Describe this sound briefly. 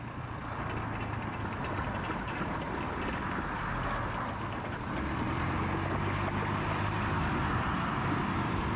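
Honda motor scooter ridden through traffic: its engine runs under wind and road noise, with trucks alongside.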